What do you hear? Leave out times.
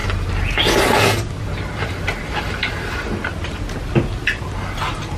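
Close-miked eating sounds of sauce-drenched fried chicken.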